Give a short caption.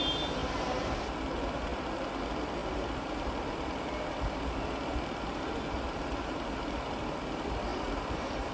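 Steady low rumble and hiss of a commercial kitchen's background noise, with a few light knocks.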